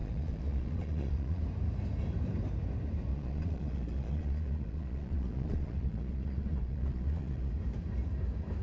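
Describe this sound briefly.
Freight train's boxcars rolling past, a steady low rumble of steel wheels on rail.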